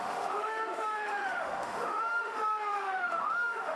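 Football crowd in the stands shouting and chanting together, celebrating a goal for the home side.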